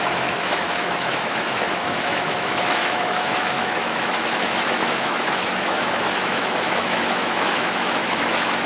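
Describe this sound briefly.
Steady rushing noise of water and wind alongside a moving boat, with a faint low steady hum underneath.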